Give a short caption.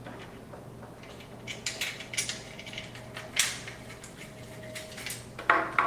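Scattered clicks and knocks of a carbon fiber trim piece and small screws being handled and fitted together on a workbench.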